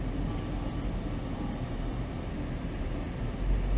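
Road and engine noise inside the cabin of a moving 2018 Subaru WRX, a steady rush with a low rumble that grows louder near the end.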